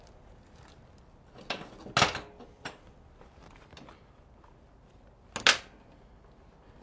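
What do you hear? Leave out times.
Metal hand tools clinking and clattering as they are handled: about five separate sharp knocks with quiet gaps between them.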